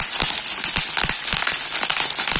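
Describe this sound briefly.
Plastic bubble wrap squeezed and crumpled by hand, crinkling with many sharp, irregular pops and clicks.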